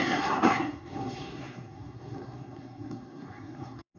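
A metal spatula stirring and scraping thick potato curry around a steel kadai. It is loudest for about a second near the start, then quieter, and breaks off suddenly near the end.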